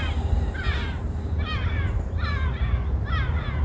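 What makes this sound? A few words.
crow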